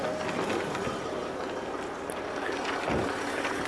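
A car door, the Jaguar XF's driver's door, shutting with a single thump about three seconds in, over a steady background of noise.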